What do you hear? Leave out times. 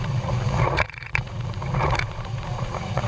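Motorboat engine running with a steady low drone while the boat is under way, over a constant rush of noise.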